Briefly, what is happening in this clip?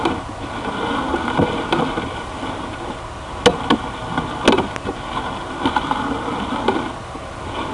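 Sewer inspection camera being fed along a drain pipe: a steady hum with a faint whine, broken by irregular sharp knocks and scrapes as the camera head and push cable strike the pipe walls and joints.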